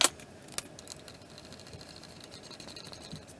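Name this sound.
ratchet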